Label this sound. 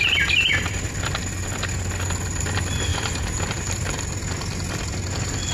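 songbird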